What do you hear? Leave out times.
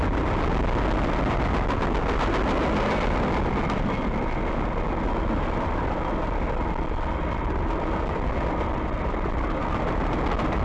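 Freight train of tank cars and covered hopper cars rolling past at close range: a loud, steady rumble and clatter of steel wheels on the rails, with a faint high steady whine riding over it.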